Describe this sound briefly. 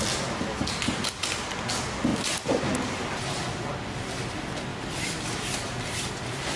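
Light clicks and clinks of a metal shackle and its bolt being handled on a webbing sling, over indistinct voices and steady background noise.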